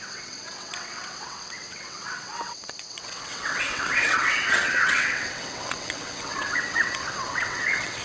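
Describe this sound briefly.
Birds chirping and calling, livelier in two spells.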